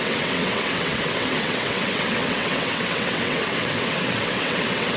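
A steady, even hiss with no changes in level, like rushing water or a noisy background.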